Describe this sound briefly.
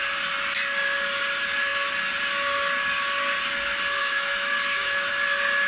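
Eufy HomeVac H11 cordless hand vacuum starting up with a rising whine and running while vacuuming crumbs off a tabletop.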